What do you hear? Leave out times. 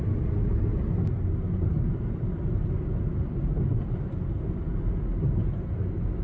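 Steady low rumble of road and engine noise inside a car's cabin while driving at highway speed.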